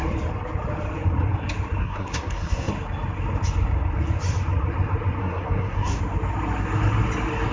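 Hino AK8 bus on the move: a steady low engine and road rumble with a few short, light clicks and rattles.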